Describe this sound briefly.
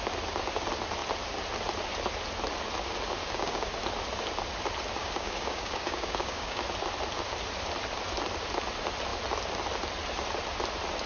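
Steady rain falling, an even wash of sound flecked with many small individual drop ticks, unchanging throughout.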